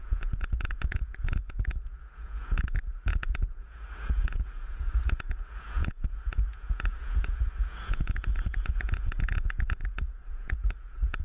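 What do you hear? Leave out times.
Downhill mountain bike running at race speed over a dry, rough dirt track: a constant dense rattle and knocking of the bike and tyres over the ground above a low rumble.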